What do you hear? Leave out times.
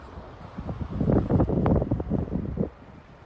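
Steady low rumble of a vehicle travelling along a street, with two louder stretches of noise.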